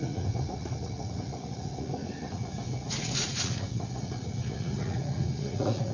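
Milk curdled with vinegar simmering in a nonstick frying pan: a low steady hum, with a short hissing scrape a little over two and a half seconds in.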